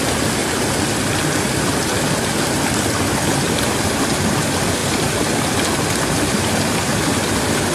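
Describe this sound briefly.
Fast water rushing along a narrow stream channel, a steady unbroken rush.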